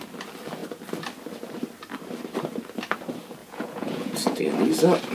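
Items being handled inside a leather handbag: rustling, with small objects clicking and knocking, busiest about four and a half seconds in.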